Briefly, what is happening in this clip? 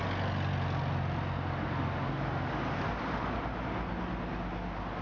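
City trams running on street track amid road traffic, their electric motors giving a whine that rises and falls in pitch as they pass and pull away.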